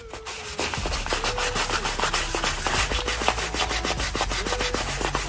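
A metal hydrostatic transmission pump part is rubbed by hand in a circular motion on wet 1500-grit sandpaper, a run of repeated scraping strokes that grows louder about half a second in. The part is being lapped to smooth a slightly worn mating surface.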